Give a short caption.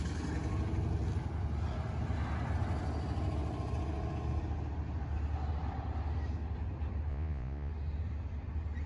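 Double-stack intermodal freight train cars rolling steadily across a railroad overpass, making a continuous low rumble.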